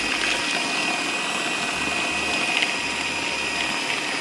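Electric food processor running steadily, with a constant high-pitched motor whine, as it grinds and mixes a potato, walnut, cheese and pea kebab mixture.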